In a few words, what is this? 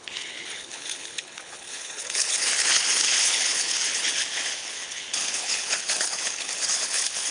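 rustling vegetation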